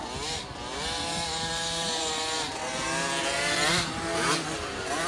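Several 50cc two-stroke motocross bikes revving as they ride past. Their pitch climbs and levels off again and again as the riders accelerate and change gear, and the sound is loudest about four seconds in.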